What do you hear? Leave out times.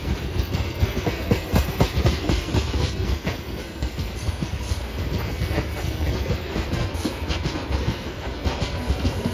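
Freight train of open gondola wagons rolling past close by: a steady wheel-on-rail rumble with the clickety-clack of wheels over rail joints.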